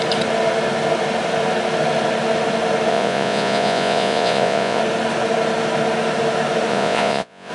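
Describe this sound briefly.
Steady hum and rumble inside a moving intercity passenger train carriage, with a few faint clicks from the running gear.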